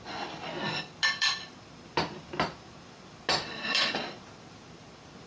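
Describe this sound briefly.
Dishes and utensils clattering on a kitchen counter as sliders are plated: a series of sharp clinks and knocks, with scraping between them.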